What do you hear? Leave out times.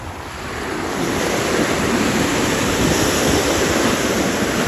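Small ocean waves breaking and washing up the shore.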